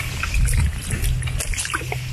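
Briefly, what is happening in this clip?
Rubber boots squelching and splashing step by step through soft, wet mud and shallow puddles, at an irregular walking pace, over a steady low rumble.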